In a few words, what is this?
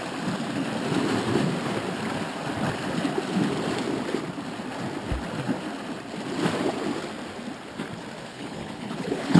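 ocean waves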